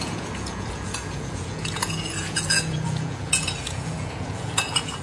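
Metal spoons clinking against ceramic plates and bowls as people eat, about half a dozen sharp clinks with a short ring, mostly in the second half, over a steady low hum.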